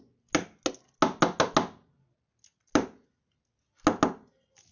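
Sharp clicks and knocks as a plastic fidget spinner is handled: about ten, five of them in a quick run a little after the first second, then two close together near the end.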